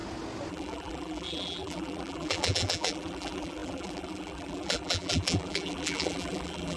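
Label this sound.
knocking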